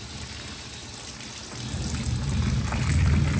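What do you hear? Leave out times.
Kuppet portable washing machine's wash motor running and churning water and towels in the tub.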